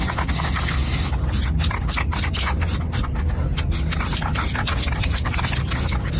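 Aerosol spray-paint can hissing steadily, then, from about one and a half seconds in, spraying in many short, quick hisses and clicks.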